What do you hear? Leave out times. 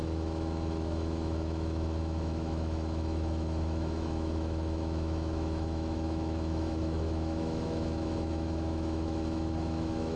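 Light single-engine airplane's piston engine and two-blade propeller running steadily at reduced approach power, a low, even drone heard from close behind the propeller with air noise.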